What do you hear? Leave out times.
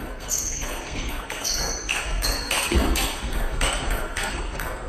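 Table tennis balls being struck and bouncing, making a run of sharp, irregular clicks in a sports hall, with a few heavier low thuds among them.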